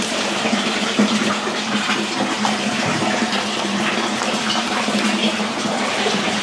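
Hot spring water running and splashing steadily into a soaking pool.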